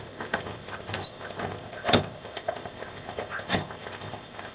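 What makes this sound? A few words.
sewing machine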